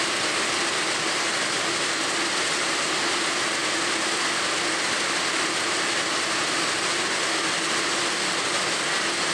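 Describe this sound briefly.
Steady, loud hiss of rain falling on the bus terminal's metal canopy roof and the wet pavement, unbroken throughout, with a faint steady hum underneath.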